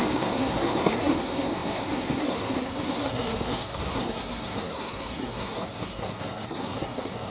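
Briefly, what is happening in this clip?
Snowboard sliding over groomed snow.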